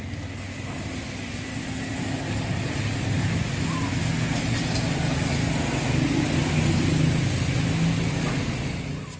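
A motor vehicle engine running close by, a low rumble that grows louder over several seconds and then stops abruptly near the end.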